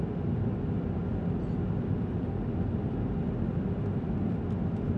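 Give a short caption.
Steady roar of a jet airliner in flight, its engines and airflow heard inside the passenger cabin.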